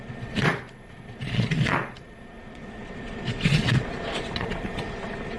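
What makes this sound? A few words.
knife chopping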